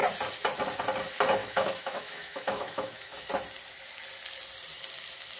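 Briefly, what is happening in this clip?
Eggs sizzling in hot oil while a steel spoon stirs and breaks them up, scraping and clicking against the pan.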